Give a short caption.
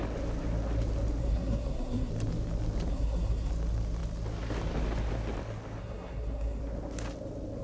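Heavy rain falling steadily, with a deep, steady rumble underneath.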